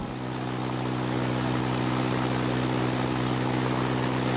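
Steady low engine drone of a propeller airship, with a hum of even overtones over a soft rushing noise, growing slightly louder over the first couple of seconds.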